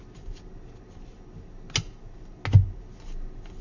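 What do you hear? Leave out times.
A stack of NBA Hoops basketball trading cards flicked through by hand, each card slid off the front of the stack with a light tick, plus three louder knocks spread through.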